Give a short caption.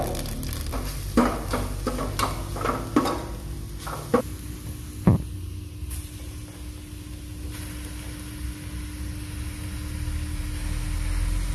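Yellow herb paste sizzling in hot oil in a stainless steel pot, stirred with a metal ladle that knocks and scrapes against the pot.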